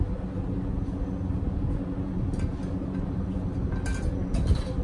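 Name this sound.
traffic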